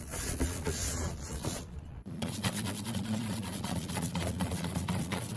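Hand rubbing at the adhesive residue on a pickup truck's painted body panel where the side trim molding was removed: repeated scratchy strokes. The sound breaks off suddenly about two seconds in and resumes as a similar scratchy rubbing with a faint steady hum under it.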